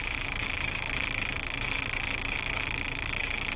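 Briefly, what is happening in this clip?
Steady in-cabin noise of a car idling in traffic, picked up by a dashcam: a low rumble under a steady high-pitched hum.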